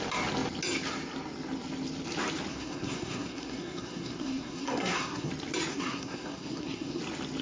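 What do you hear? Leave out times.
Chicken and jackfruit curry simmering and sizzling in a cast-iron kadai while a spatula stirs it, with scattered sharp knocks and scrapes of the spatula against the pan.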